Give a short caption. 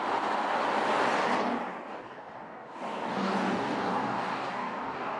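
A 2018 Porsche Cayenne Turbo with a twin-turbo V8 drives past on asphalt.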